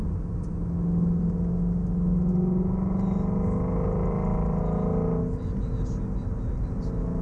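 2016 Ford Shelby Mustang GT350's 5.2-litre Voodoo flat-plane-crank V8 heard from inside the cabin, running at low revs under a light throttle. Its note rises steadily for a couple of seconds, then drops back sharply a little past the middle.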